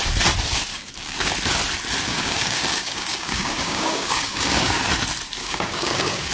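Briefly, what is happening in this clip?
Plastic bubble wrap crinkling and rustling as it is handled and unfolded to unwrap a model, a continuous crackly rustle with many small sharp crackles.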